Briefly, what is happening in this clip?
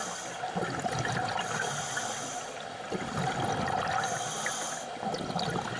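Scuba diver breathing through a regulator underwater.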